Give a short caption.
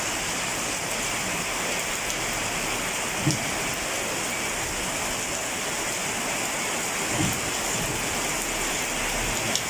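Heavy rain falling steadily, with a handful of brief, louder taps close by.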